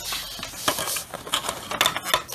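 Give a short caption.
Small plastic Littlest Pet Shop figures tapped against a wooden floor as they are hopped along by hand.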